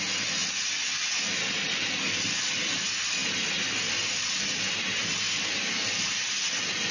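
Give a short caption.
Oxy-LPG brazing torch flame hissing steadily as it heats a copper pipe.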